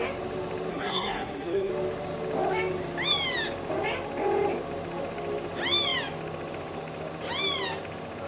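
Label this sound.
cat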